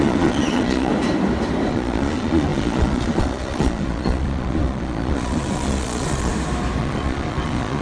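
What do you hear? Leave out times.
Metra bi-level push-pull commuter train rolling into the station and braking to a stop.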